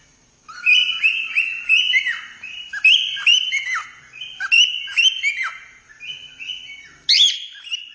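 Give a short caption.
Cockatiels singing: fast runs of short warbled, chirping notes, broken now and then by a few sharp, louder calls.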